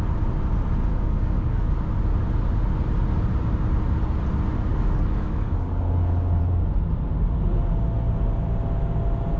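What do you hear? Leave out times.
Opel Omega B 2.2 four-cylinder engine and tyre and wind noise, heard from inside the car cruising on a motorway: a steady hum over road roar.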